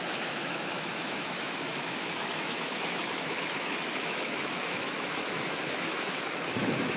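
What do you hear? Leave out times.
Creek water rushing steadily through whitewater rapids over boulders.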